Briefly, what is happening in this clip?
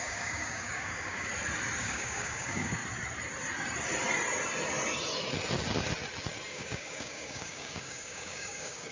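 Gas cutting torch hissing steadily as its flame cuts into the steel of a truck tipper-body mounting.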